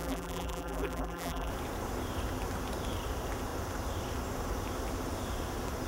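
Steady forest background in which an animal repeats a short falling chirp about twice a second. Faint crunching comes through as a blue-eyed black lemur chews a hard primate-chow biscuit.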